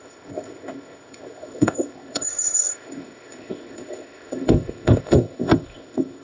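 Scattered clicks and knocks of someone handling an outboard motor that will not start, with no engine running; a short high tone sounds about two seconds in, and a quick run of louder knocks comes about four and a half seconds in.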